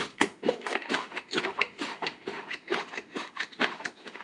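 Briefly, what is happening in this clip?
A person chewing crunchy food close to the microphone.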